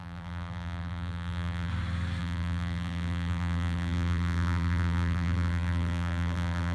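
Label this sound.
paramotor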